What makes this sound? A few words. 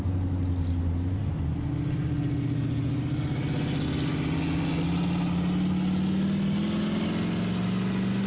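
vehicle engine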